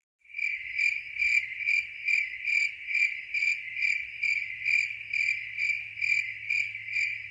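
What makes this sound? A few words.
insect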